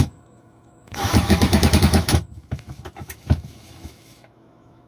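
Cordless drill-driver run in short bursts to drive a fastener overhead: a brief spin at the start, then a louder burst of about a second and a half with a rapid, even pulsing, followed by a few fainter clicks.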